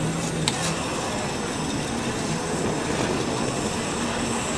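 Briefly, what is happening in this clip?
Handheld butane blowtorch running with a steady hiss as its flame caramelizes the sugar topping on custard cups.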